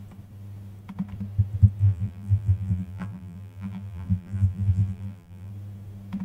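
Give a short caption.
Typing on a computer keyboard in irregular bursts of faint keystrokes.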